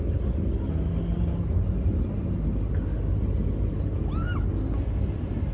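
Steady low rumble of a moving vehicle, with a short high chirp about four and a half seconds in.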